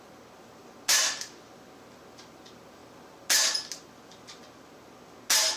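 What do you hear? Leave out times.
Sig Sauer M17 .177 CO2 blowback pellet pistol firing steadily into a pellet trap.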